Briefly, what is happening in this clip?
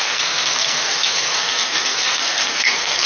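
Steady rain falling, an even hiss with a few louder single drop ticks standing out now and then.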